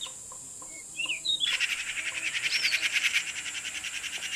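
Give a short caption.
Several wild birds chirping and calling in short notes over a steady high-pitched drone.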